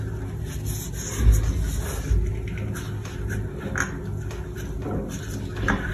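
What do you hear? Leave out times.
A rag and gloved hand rub and scrape around a chrome Sloan flush valve and the toilet's inlet spud.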